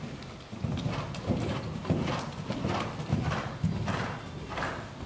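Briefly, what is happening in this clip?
Hoofbeats of a grey Holsteiner gelding cantering on the sand footing of a riding arena.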